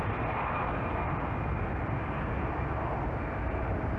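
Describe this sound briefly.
Jet engines of a landing Boeing 777-300ER, its GE90 turbofans.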